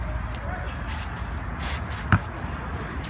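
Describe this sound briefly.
Basketball bouncing on a wet asphalt court.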